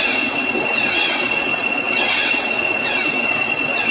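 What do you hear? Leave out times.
A steady high-pitched insect drone.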